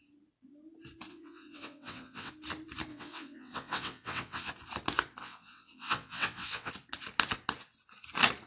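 A deck of tarot cards being shuffled by hand: quick runs of card clicks and snaps, in bursts, the loudest about a second and a half before the end.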